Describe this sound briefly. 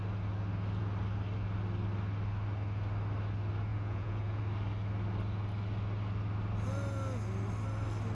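Steady low drone inside a vehicle's cabin.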